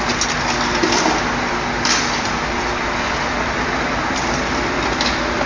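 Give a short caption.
Steady hum and hiss of a Mini Countryman's cabin, with a scattering of small sharp clicks.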